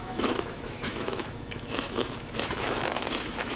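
Crunchy fruit-punch-flavoured pickle slices being bitten into and chewed by two people, with irregular crisp crunches.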